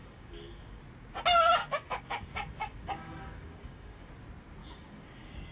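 A domestic fowl calling: one loud call, then about six short clucking notes in quick succession that fade away, with fainter bird calls behind.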